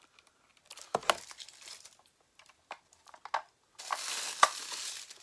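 A small plastic mini waffle maker being handled and opened: a few sharp clicks and knocks of its plastic shell, the loudest about a second in, then a steady rustle of packing material from about two-thirds of the way through.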